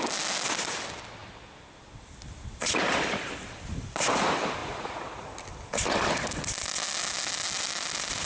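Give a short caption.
Gun Powder Selection Box consumer fireworks going off.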